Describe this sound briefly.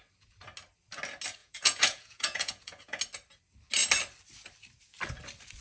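Irregular metallic clinks and clicks of steel clutch plates and parts being handled and fitted into a clutch pack of a ZF 8HP55 eight-speed automatic transmission.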